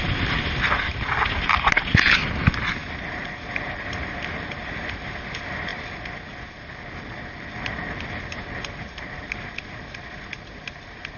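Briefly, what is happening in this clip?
Wind and water noise around a small boat on choppy sea.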